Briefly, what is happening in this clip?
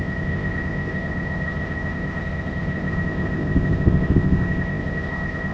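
Tour helicopter in steady cruising flight, heard from inside the cabin: an even drone of engine and rotor with a steady high-pitched whine over it.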